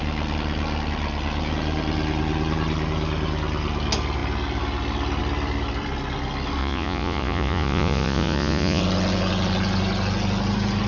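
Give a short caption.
Land Rover Discovery V8 engine pulling at low revs as the truck crawls up a rocky step.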